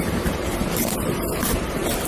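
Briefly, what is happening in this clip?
Scissors cutting through the packing tape and cardboard of a shipping box.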